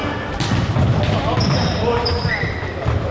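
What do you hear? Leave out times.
Futsal play in a reverberant sports hall: players shouting and calling, the ball thudding off feet and bouncing on the wooden floor, and shoes squeaking.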